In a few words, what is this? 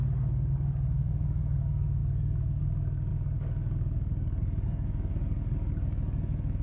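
car engine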